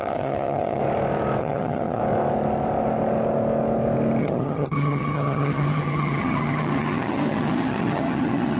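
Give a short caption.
A 1963 Chevrolet Impala and another muscle car launching hard off the drag-strip line, their engines revving up and pulling down the track.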